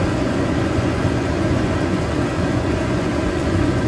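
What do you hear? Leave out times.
Steady rushing noise of a gas stove burner heating a wok of beef in broth.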